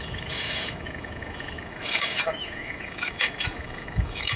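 Hand sheep shears snipping through a dog's shaggy coat: three short, sharp snips about a second apart, starting about two seconds in.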